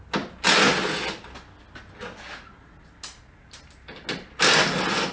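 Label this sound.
cordless drill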